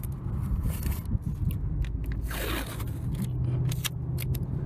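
Blue painter's masking tape being pulled from the roll and pressed along the edge of a steel wheel where it meets the tire, with scattered crackles and scrapes over a low steady hum.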